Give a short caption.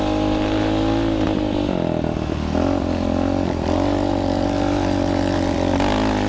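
Yamaha Raptor 700R quad's single-cylinder four-stroke engine, fitted with an aftermarket Monster exhaust, revving up and down over and over as it is ridden through sand.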